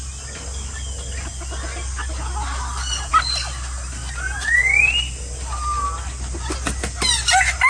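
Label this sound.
rooster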